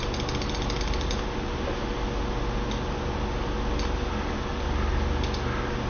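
Computer mouse scroll wheel clicking rapidly through its notches for about a second, then a few single clicks, over a steady low hum.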